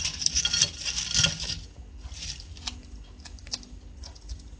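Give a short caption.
Bearded dragon biting and tearing at crisp lettuce leaves.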